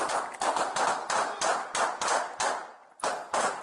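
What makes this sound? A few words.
gunfire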